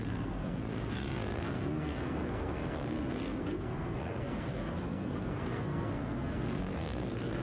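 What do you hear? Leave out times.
Onboard sound of a Honda CRF450R four-stroke motocross bike racing flat out, its engine revving up and dropping back over and over as the rider shifts and throttles through turns and jumps, with other bikes racing close by.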